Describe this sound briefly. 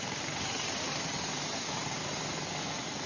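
Steady rushing street ambience with a hiss in it.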